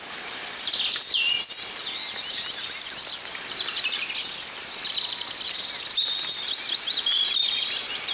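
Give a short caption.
Songbirds singing, phrase after phrase of high trills and warbles with short pauses between.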